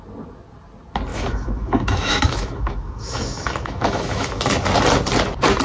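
Plastic courier mailer bag and the clear polybag inside it being handled and opened by hand, the plastic film crinkling and rustling with many sharp crackles, starting about a second in. The loudest crackle comes near the end.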